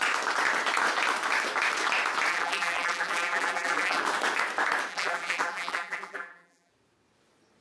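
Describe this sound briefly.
Audience applauding.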